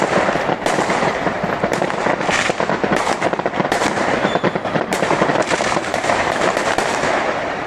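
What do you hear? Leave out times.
Fireworks display going off without a break: dense crackling with many sharp bangs.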